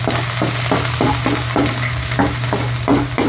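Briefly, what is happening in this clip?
Chopped onion and garlic sizzling in hot oil in a metal wok, with a steady frying hiss. A wooden spatula stirs them, scraping and knocking against the pan in many sharp clicks.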